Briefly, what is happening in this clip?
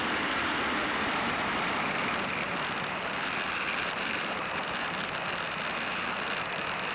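Wind and propeller noise picked up by a keychain camera riding on a model Extra 300 aerobatic plane in flight. It is a loud, steady rushing.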